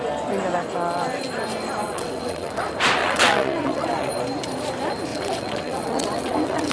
Unnamed Road, Maymyo, Myanmar (Birma) - pyin u lwin may myo central market II
pyin u lwin may myo central market II